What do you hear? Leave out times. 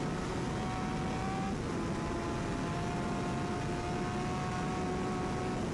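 Suzuki GSX-R 1000 inline-four heard onboard at highway speed.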